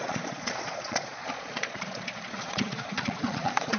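Many fish thrashing in shallow water crowded inside a drawn fishing net: a dense, continuous churning splash dotted with quick slaps.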